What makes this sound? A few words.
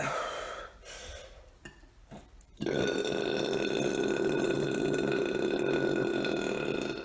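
burp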